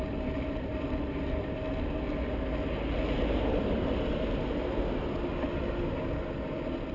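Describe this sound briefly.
Wind and road noise on a helmet-mounted GoPro HD Hero while riding a bicycle.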